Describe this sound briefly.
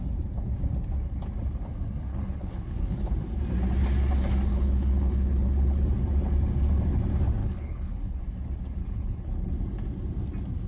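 Ford Ranger PX3 4x4 driving on a gravel dirt road.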